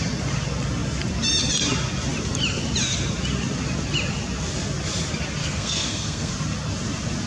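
Short, high-pitched squeaky animal calls, each a quick falling chirp, heard several times (a quick run of them about one and a half seconds in, then single ones), over a steady low rumble.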